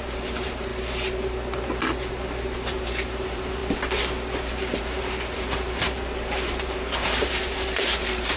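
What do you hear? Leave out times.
Tissue paper rustling and a few sharp clicks of small metal parts as a part of a record player's end-of-record trip mechanism is handled and wiped clean, over a steady low hum.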